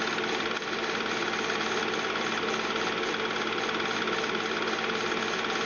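Movie projector running, its film transport and shutter making a loud, steady, rhythmic mechanical clatter with a constant whirring hum.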